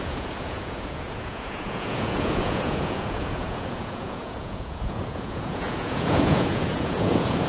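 Steady rushing of wind and sea, swelling a little about two and a half seconds in and again near six and a half seconds.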